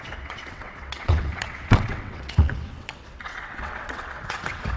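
Table tennis rally: the ball clicking sharply off the bats and the table, a stroke every half second or so, some with a low thud beneath, over the steady hiss of a large hall.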